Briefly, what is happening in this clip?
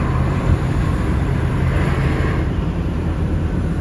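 Heavy diesel mining machinery running: a Cat 6020 hydraulic mining shovel and haul trucks loading coal, a loud steady low drone whose tones shift as the machines work.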